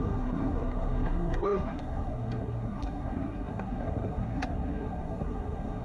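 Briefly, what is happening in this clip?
Heavy truck's diesel engine and road noise heard inside the cab, running steadily.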